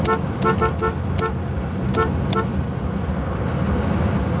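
Car horn tooted in short taps, about seven quick toots in the first three seconds, over a steady low rumble of vehicle noise.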